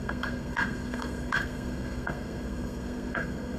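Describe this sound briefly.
A plastic spoon clicks and taps against the bowl while stirring pancake batter and mashing out the lumps.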